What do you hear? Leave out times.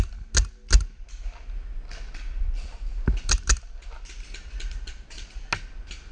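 Paintball markers firing.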